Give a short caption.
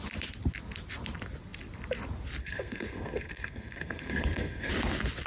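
Three-day-old Yorkshire Terrier puppy suckling at its mother's teat: faint, irregular smacking clicks from its mouth.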